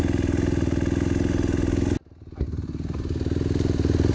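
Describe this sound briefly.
Dirt bike engine running while riding.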